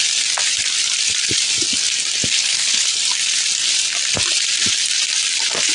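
Light rain falling on forest leaf litter and a parasol mushroom's water-filled cap: a faint, even patter with scattered individual drops, a few of them louder.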